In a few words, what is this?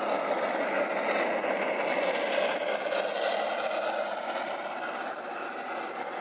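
model train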